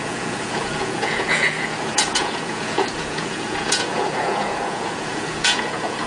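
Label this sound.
popcorn popper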